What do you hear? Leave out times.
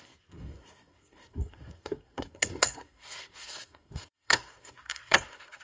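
Small hatchet chopping a dead sapling: a long run of sharp, irregular knocks of wood being struck. Footsteps in snow and rustling come between the strikes.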